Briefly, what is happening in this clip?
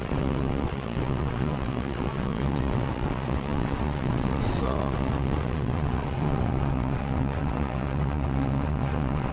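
Cabin noise of a Toyota Land Cruiser Prado 150 at highway speed: the steady drone of its 2.8-litre turbodiesel at about 2000 rpm under tyre and wind noise.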